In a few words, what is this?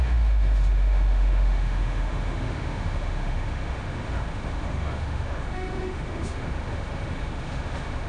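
bus engine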